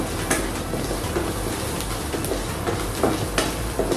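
Chopped shallots, curry leaves and hing frying in coconut oil, sizzling steadily as a wooden spatula stirs and scrapes them around a nonstick pan. There are a few sharp taps of the spatula against the pan, one about half a second in and another near the end.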